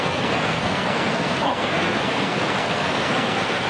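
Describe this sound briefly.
Steady, loud rush of a swollen forest stream running white over rocks, high after days of monsoon rain.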